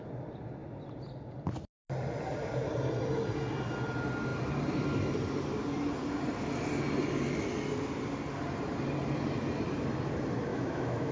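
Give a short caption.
Tram running.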